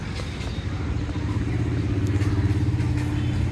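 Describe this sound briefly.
A car driving past on a wet street.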